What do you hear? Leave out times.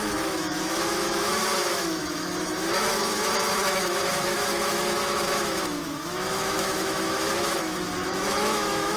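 Four brushless motors and propellers of a ZMR250 mini quadcopter (DYS BE1806 motors) whining, the pitch rising and falling with each throttle change, heard close up from a camera mounted on the frame.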